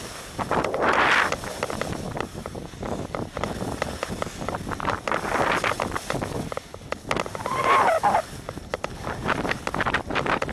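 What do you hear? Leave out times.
Skis sliding over groomed snow on a downhill run: a constant crackling scrape, with several louder scraping surges as the skis carve through turns.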